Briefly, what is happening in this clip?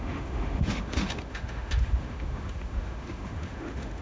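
Bicycle rolling along a paved path and over grass, with scattered clicks and rattles from the bike, over an irregular low rumble from the handheld camera being carried along.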